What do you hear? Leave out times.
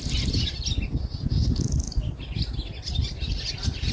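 Many small birds chirping and twittering continuously, over a low, uneven rumble.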